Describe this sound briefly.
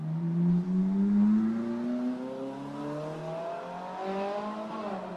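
Ferrari 458 Italia and Audi R8 sports cars accelerating hard past, engines revving up in pitch.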